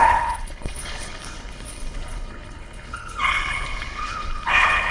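A dog barks briefly, then gives two drawn-out, high-pitched whines, about three and a half and five seconds in.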